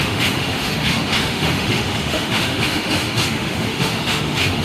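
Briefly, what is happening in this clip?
Loaded BOXN open freight wagons rolling past: a steady rumble of wheels on rail with the wheel sets clicking over the rail joints in a quick, even rhythm.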